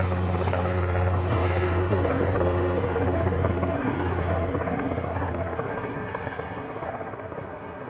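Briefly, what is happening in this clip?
Cessna Caravan single-engine turboprop at takeoff power.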